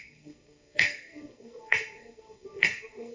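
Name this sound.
finger snap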